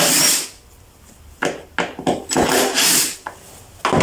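Tool and handling noise at a plastic air filter housing cover as its Torx screws come out. A short scraping, rushing burst comes at the start, then a run of sharp clicks and taps from about halfway through.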